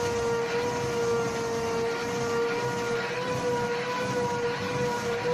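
Canister vacuum cleaner running steadily: a high motor whine over the rush of air through the hose, its nozzle being worked over a dog's coat.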